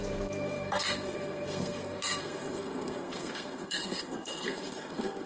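Metal spoon stirring sauce-coated yellow noodles in a ceramic bowl, the spoon clinking against the bowl about once a second.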